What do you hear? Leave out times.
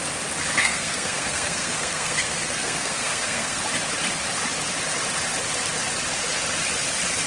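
Forest stream running with a steady rushing and trickling of water.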